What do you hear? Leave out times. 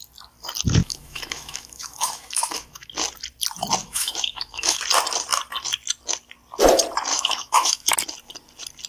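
Close-up eating sounds: someone chewing a mouthful of crunchy fresh salad of cabbage and cucumber, with irregular crisp crunches and wet mouth sounds, and a few soft knocks.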